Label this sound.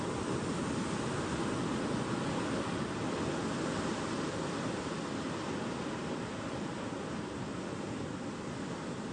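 ocean waves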